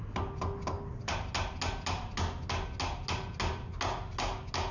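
Small hammer tapping rapidly and steadily on the rocker arms and valve stems of an old tractor engine's open cylinder head, about four or five taps a second. It is working loose valves that are stiff or stuck, after they were soaked with penetrating oil.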